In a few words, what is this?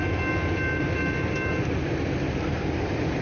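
train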